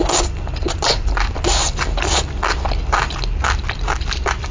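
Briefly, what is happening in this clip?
Close-miked eating: a person biting and chewing fried enoki mushroom skewers in spicy sauce, with many short, irregular crunches and wet mouth clicks.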